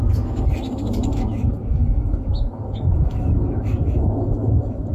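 Wind buffeting the microphone, with a few faint bird chirps. At the very end, the sharp snap of a compound bow being shot.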